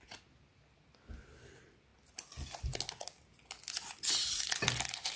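A foil Pokémon TCG Cosmic Eclipse booster pack being torn open by hand. The wrapper crinkles and tears in a run of crackles that starts about two seconds in and is loudest near the middle.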